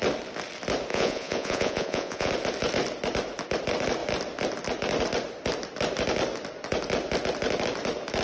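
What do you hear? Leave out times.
Fireworks barrage: shells launched from street level, with bangs coming in quick, unbroken succession and bursting overhead. The bangs are loud and crackle throughout.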